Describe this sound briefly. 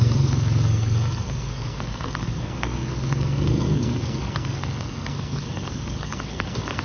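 Steady rain falling on a wet concrete lane, with a motor scooter riding up and stopping.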